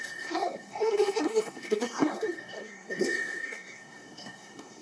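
High-pitched giggles and squeals from a young child: several short, falling cries, with a thin steady high tone running under the first half.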